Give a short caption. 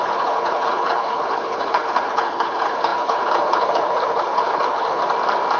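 Bridgeport-style vertical milling machine running, a steady motor and spindle hum with a light, irregular ticking over it.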